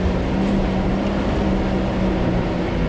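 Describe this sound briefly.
A vehicle's engine revs up to climb a rocky track.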